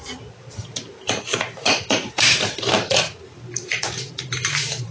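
Plastic kitchenware being handled: a quick run of clicks and knocks as the lid is taken off a blender jar, with a few lighter clicks near the end.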